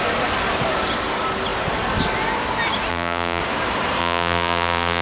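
Steady outdoor background noise of wind and traffic, with a few short, high chirps in the first half.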